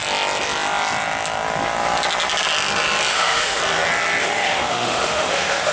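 Several historic racing motorcycles running together as they ride up through a bend, their engine notes overlapping. One note falls in pitch about two seconds in.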